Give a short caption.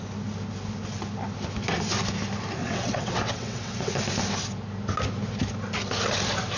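Cardboard packaging and plastic-bagged cables being handled while a box is unpacked: irregular rustling and crinkling with small knocks.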